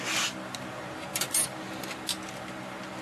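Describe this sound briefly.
A few sharp metallic clicks and taps from the parts of an antique Underwood typewriter being handled as a key is worked loose from its typebar.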